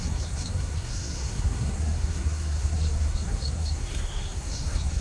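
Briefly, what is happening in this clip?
Steady low wind rumble on the microphone, with faint, scattered high chirps and a short buzzy trill from small birds in the marsh.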